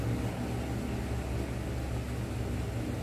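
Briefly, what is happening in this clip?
A steady low hum, as of a motor or electrical appliance running, with no distinct events.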